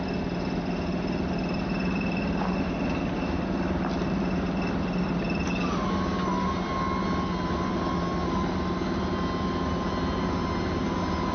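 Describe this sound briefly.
Truck's diesel engine idling with a steady low hum, under a faint thin whine.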